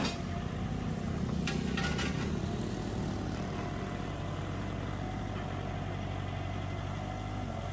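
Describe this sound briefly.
Mitsubishi ME30 mini excavator's K4E four-cylinder diesel running steadily as the boom and bucket are worked, with a few metallic clanks.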